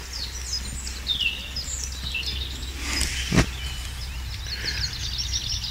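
Songbirds chirping and singing faintly in bankside trees. A single sharp knock a little past halfway is the loudest sound.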